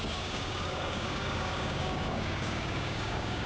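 Motorcycle engine running at a steady pace on the move, a low even hum under road and wind rush.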